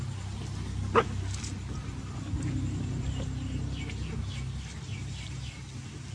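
A single short, sharp animal squeak about a second in, then a quick run of faint high chirps a little past the middle, over a steady low hum.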